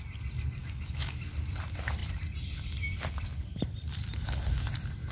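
Irregular crunching clicks of footsteps through dry grass, over a steady low rumble.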